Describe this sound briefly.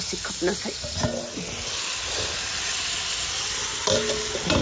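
Fish curry sizzling in a steel wok, a steady hiss.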